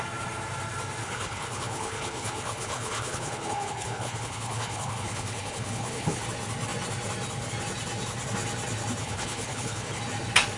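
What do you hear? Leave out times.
Coloured pencil rubbing and scratching across sketchbook paper in steady shading strokes, over a low steady hum.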